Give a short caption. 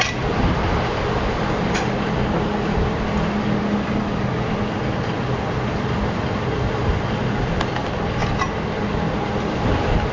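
A steady mechanical drone with a low hum, broken by a few scattered sharp knocks.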